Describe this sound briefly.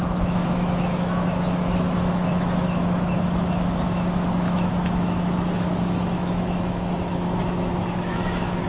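Steady low hum of a stationary passenger train idling while it waits at a station. Over it runs a faint, evenly repeating series of high animal chirps.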